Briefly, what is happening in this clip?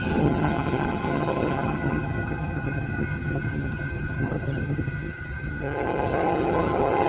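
Union Pacific diesel locomotive's multi-chime air horn sounding a varied series of blasts, some long and some short.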